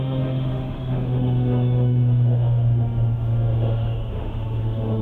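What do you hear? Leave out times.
CASA C-295M's twin Pratt & Whitney PW127G turboprops flying past low.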